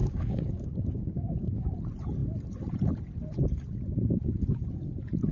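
Wind rumbling on the microphone and water lapping at the shoreline rocks, with a hooked fish splashing at the surface toward the end.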